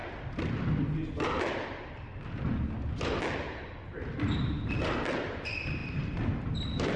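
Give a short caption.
Squash ball struck by rackets and hitting the court walls and wooden floor: a string of sharp, irregular thuds that echo in the enclosed court.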